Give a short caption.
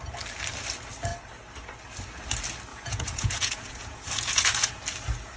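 Hands tossing a salad of chopped lettuce, tomatoes and cucumber in a glass bowl: the leaves rustle and crinkle in short, irregular bursts, with a few soft bumps.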